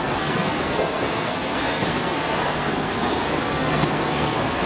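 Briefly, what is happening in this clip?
Steady rush of turbulent canal water churning under a strong tidal current and boat wakes, with wind buffeting the microphone. A faint low engine hum comes and goes.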